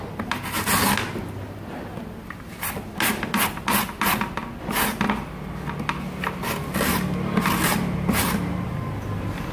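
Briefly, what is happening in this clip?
A carrot being julienned on a handheld plastic julienne slicer with steel teeth.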